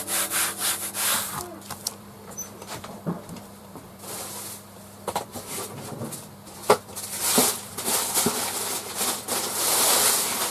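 Baren rubbing over thin gampi paper laid on an inked end-grain wood-engraving block: a papery scrubbing of about three strokes a second for the first second or two, pressing the paper down lightly. After that, quieter scattered rustles and light knocks.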